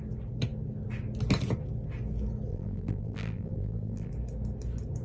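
Light clicks and rustles from handling a small glitter container and paper while loose glitter is poured and shaken over an ornament, the sharpest click about one and a half seconds in. A steady low hum runs underneath.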